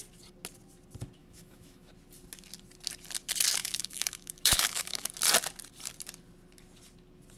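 Foil wrapper of a 2015 Topps Valor football card pack being torn open and crumpled by hand: a few crinkling rips about three to five and a half seconds in, with a sharp click near five seconds.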